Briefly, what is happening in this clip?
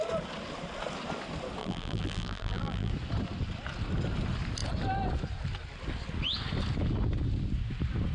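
Wind buffeting the camera microphone.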